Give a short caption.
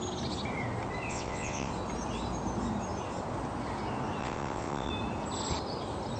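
Small songbirds chirping and twittering, many short high calls scattered throughout, over a steady background hiss of outdoor noise.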